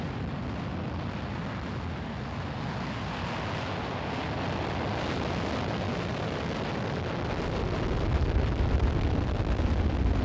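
Rocket launch sound: the dense, steady noise of the rocket engine's exhaust at lift-off, growing louder with a heavier low rumble about eight seconds in.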